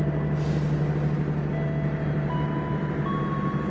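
Passenger train rolling slowly along the platform: a steady low drone with thin whining tones held over it that shift pitch in steps, and a short hiss about half a second in.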